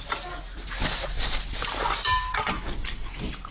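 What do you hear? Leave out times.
Close-miked eating: a person chewing and crunching a mouthful of food, with many small wet mouth clicks.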